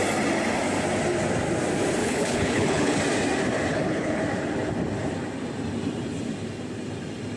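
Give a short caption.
A freight train passing close by on the next track.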